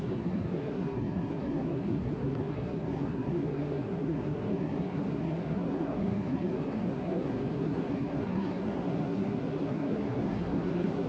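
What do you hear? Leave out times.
Osaka Metro 20 series subway train standing at an underground platform, giving off a steady low hum and rumble as it idles, with no change in pitch.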